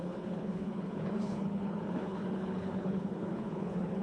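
A pack of saloon stock cars racing, their engines blending into a steady loud drone.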